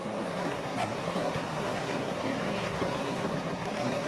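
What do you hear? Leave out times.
Mack AC 400 hp inline-six diesel of a 2007 Mack CXN613 day cab tractor idling steadily.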